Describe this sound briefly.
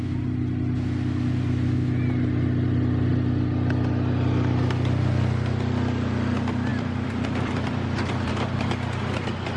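Engine of a miniature-railway diesel-outline locomotive hauling a passenger train past, its steady hum growing louder as it comes close.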